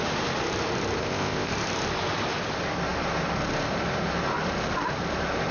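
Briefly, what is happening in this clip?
Sportfishing boat's engine running steadily, with rushing wind and water noise.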